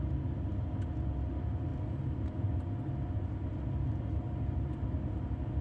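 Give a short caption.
Car tyres running at highway speed on grooved concrete pavement, heard from inside the cabin.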